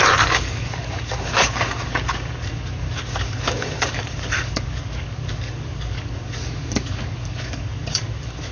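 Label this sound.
clock parts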